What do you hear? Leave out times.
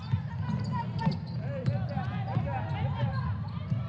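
On-court sound of a live basketball game: a basketball being dribbled on the hardwood floor, with a few sharp bounces standing out. Under it runs a steady arena crowd murmur, with voices calling out.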